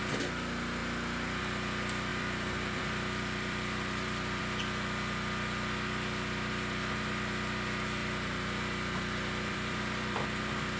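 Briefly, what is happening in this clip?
Steady electric hum of a shrink tunnel's heater blower and conveyor motor running, with a few faint clicks as shrink film is handled.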